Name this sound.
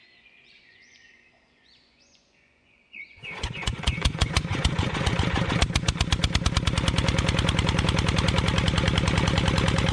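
small engine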